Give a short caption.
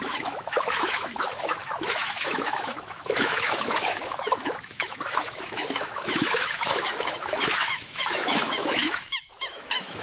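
American coots calling in a fight.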